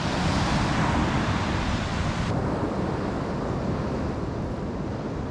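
Wind buffeting the microphone over the steady wash of surf breaking on a beach. About two and a half seconds in, the high hiss cuts away suddenly, leaving mostly low wind rumble.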